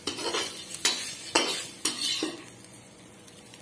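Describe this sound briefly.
Metal spatula scraping and clanking against a kadai in several short spells as browned pork pieces are scooped out, over a faint sizzle of the meat frying without oil. The sizzle slowly dies away.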